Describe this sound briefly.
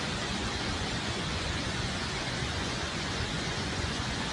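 Floodwater surging out of a dam's open spillway gates: a steady, loud rushing of water and spray that does not change.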